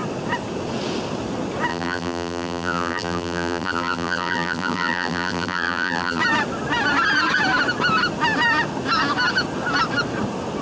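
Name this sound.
goose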